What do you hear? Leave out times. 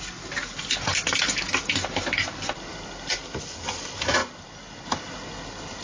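Scattered small clicks, taps and rustles of hands handling small plastic model-car parts on a cutting mat.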